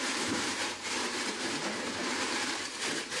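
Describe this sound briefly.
Rummaging in a refrigerator's vegetable drawer.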